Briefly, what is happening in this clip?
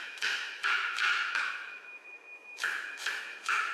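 Chef's knife chopping garlic cloves on a plastic cutting board.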